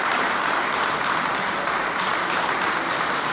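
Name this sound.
applause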